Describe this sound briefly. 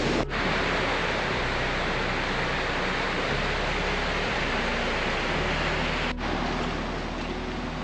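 Waterfall pouring.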